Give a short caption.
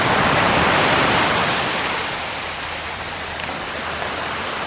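Ocean waves washing on a shore.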